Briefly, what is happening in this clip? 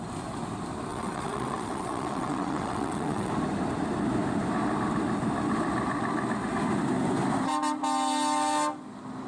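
Heavy trucks pulling away at low speed, their diesel engines revving through open exhaust pipes.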